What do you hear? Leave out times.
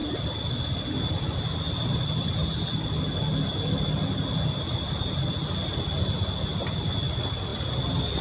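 Steady, high-pitched insect chorus ringing without a break.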